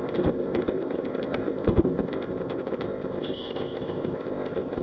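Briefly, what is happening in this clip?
Steady rushing wind and road noise on the camera microphone of a road bike rolling at speed in a group.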